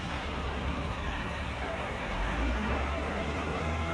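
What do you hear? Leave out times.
City street traffic: a steady hum of passing vehicles.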